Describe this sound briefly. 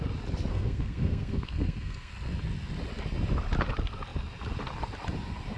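Mountain bike rolling fast down a dirt forest trail: tyres on dirt and roots, with frequent clicks and rattles from the bike over bumps and wind buffeting the microphone.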